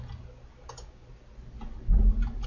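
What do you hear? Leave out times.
Irregular clicking of a computer mouse, with perhaps a few key presses, over a steady low hum.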